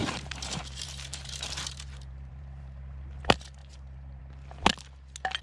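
A wooden fish club strikes a pink salmon's head twice, about a second and a half apart, with sharp knocks, dispatching the fish to keep it. Before that, a crackling rustle of the fish and pebbles being handled on the gravel.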